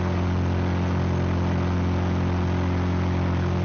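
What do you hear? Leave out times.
Superior XP-360 four-cylinder aircraft engine and propeller of an RV-7A at full takeoff power, heard from inside the cockpit.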